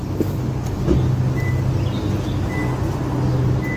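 A vehicle engine idling with a steady low hum, with a couple of short knocks and three faint, short high beeps about a second apart.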